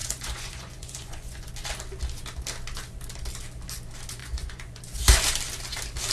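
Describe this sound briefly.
Cellophane wrapper of a Panini Illusions cello pack of basketball cards crinkling and tearing as gloved hands work it open. The crackling comes in irregular bursts.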